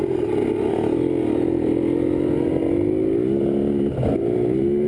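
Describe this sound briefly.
Yamaha Blaster's two-stroke single-cylinder ATV engine running under throttle as the quad rides along.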